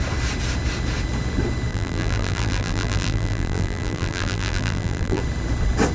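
Ink sponge rubbed and dabbed along the edges of a cardstock card, faint and scratchy, in three short runs of quick strokes, laying black ink onto the edges and corners.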